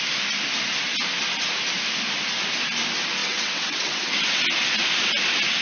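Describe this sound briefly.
Model freight train running on layout track: a steady rattling hiss of small metal wheels rolling over the rails.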